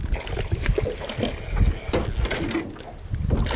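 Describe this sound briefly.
Lake water lapping and slapping against the hull of a small aluminum jon boat, with wind buffeting the microphone in irregular low surges and a few sharp clicks.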